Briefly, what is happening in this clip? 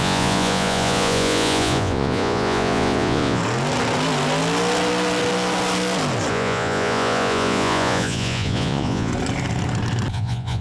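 Chevrolet S-10 drag truck's small-block V8 idling with a strong low rumble.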